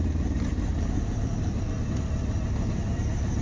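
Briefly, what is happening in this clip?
Quad bike engine running steadily while riding a dirt trail.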